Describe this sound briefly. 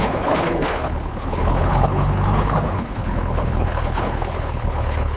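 Diesel engine of a JCB 3DX backhoe loader running, its revs rising and falling several times as the front loader bucket works.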